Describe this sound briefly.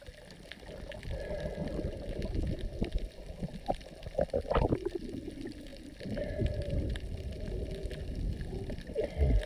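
Water recorded underwater: irregular bubbling and sloshing with low rumbles, its character shifting abruptly a couple of times.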